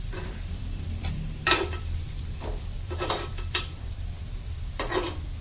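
Steel spoon clinking and knocking against a non-stick appe pan as sweet appams are lifted out of its hollows, about six sharp clicks, the loudest about one and a half seconds in, over a steady low hum.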